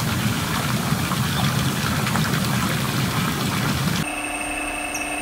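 Pool water churning and splashing from the filter return jets. About three and a half seconds in, this gives way to the faint steady hum of the Vevor 900 W solar pool pump running, with a few thin steady tones.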